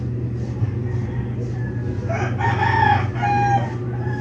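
A rooster crowing, its call loudest a little past halfway, over a steady low hum.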